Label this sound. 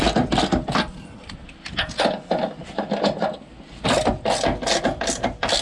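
ratchet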